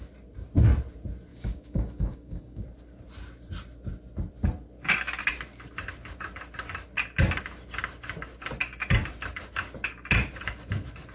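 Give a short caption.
Hands pressing and patting stiff hardtack dough on a floured wooden board.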